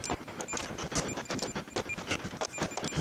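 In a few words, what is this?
torque wrench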